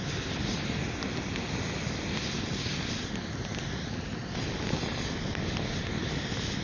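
Wood campfire burning, with a few faint crackles and one sharper pop a little under five and a half seconds in, over a steady low rush.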